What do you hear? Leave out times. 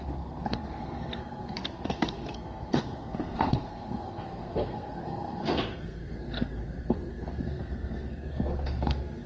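Scattered light clicks and knocks.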